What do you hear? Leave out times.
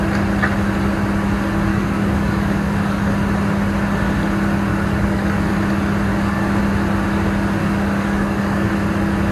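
A steady low hum over a faint hiss, unchanging throughout.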